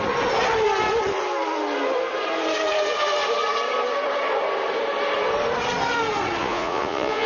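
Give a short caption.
Several 1992 Formula One cars' high-revving engines racing past at once. Their shrill notes rise and fall in pitch and cross one another, with no break in the noise.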